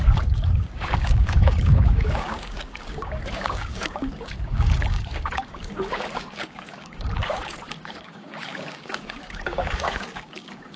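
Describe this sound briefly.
Canoe paddling: water splashing and dripping off the paddle blade as it strokes through the water.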